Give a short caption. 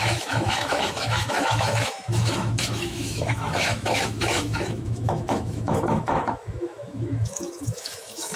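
Wire whisk clinking and scraping against a ceramic bowl while stirring gram-flour (besan) batter for boondi, in quick irregular strokes.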